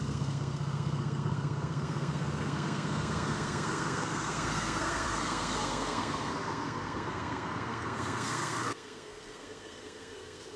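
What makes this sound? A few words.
traffic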